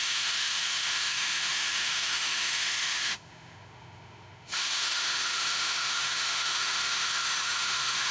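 Garden hose spray nozzle on its shower setting spraying water into an empty black plastic tray, a steady hiss of water spattering on plastic. It stops for about a second and a half in the middle, then starts again.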